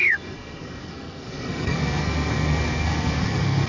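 Torrential floodwater rushing and cascading through a street, a steady noise that swells louder and deeper about two seconds in. It opens with a short whistle-like tone that falls in pitch.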